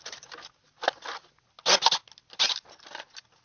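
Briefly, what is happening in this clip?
Hard plastic parts of an iRobot Roomba 670 being handled and prised apart by hand: scattered clicks, snaps and short scrapes.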